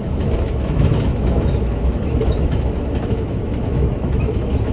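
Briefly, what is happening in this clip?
Scania Omnilink city bus driving, heard from the driver's cab.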